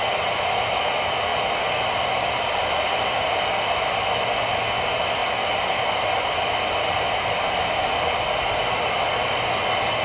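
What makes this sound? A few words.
CB radio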